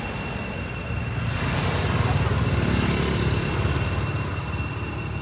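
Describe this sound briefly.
A car driving past on the road.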